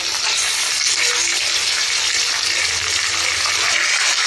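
Raw chicken pieces sizzling in hot oil with onions, curry leaves and green chillies in an aluminium pan, a steady crackling fry. The sizzle grows louder about four seconds in as more chicken goes into the pan.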